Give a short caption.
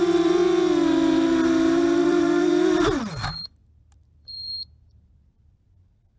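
FPV250 quadcopter's motors and propellers whining at a steady, slightly wavering pitch.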